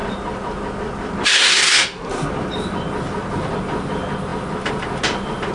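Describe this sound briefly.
Train cab with a steady engine drone underneath and two loud bursts of compressed air hissing out.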